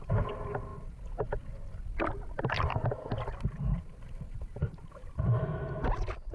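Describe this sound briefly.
Water sloshing and splashing around a diver's camera as it moves through the surface and under the water, heard muffled with a constant low rumble and scattered sharp knocks.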